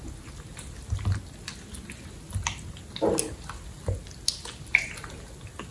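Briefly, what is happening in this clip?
Thick green slime being stretched, lifted and squeezed by hand in a glass bowl: irregular wet squelches and sticky pops as it folds and drips back into the bowl.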